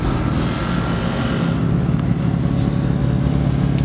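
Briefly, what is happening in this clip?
BMW M3 F80's twin-turbo straight-six running through Akrapovic straight pipes: a loud exhaust note at low speed, with several short revs that rise and fall as the car pulls away.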